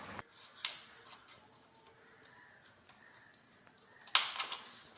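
Mostly near silence, with a faint click about half a second in and two short rustling scrapes near the end as a ceiling fan's dome cover is handled on its downrod.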